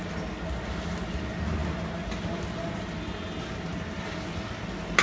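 Chicken being stirred with a spoon in a frying pan on a gas stove, under a steady low hum, with one sharp clink about four and a half seconds in.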